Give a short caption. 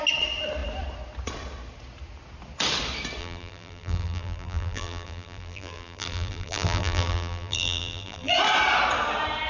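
Badminton rackets striking a shuttlecock in repeated sharp cracks through a doubles rally, echoing in a large gym. Court shoes squeak briefly on the wooden floor and footfalls thud between the shots.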